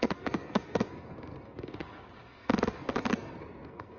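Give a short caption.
Aerial fireworks shells bursting in quick volleys of sharp bangs and crackles.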